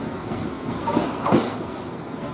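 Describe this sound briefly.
DPKr-2 diesel multiple unit pulling out and passing close by, its running noise and the clack of wheels over rail joints.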